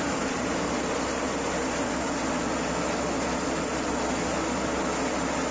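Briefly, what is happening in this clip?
Tractor-driven maize sheller (thresher) running steadily at working speed: a constant loud mechanical din of the engine and the spinning drum, with no change in pace.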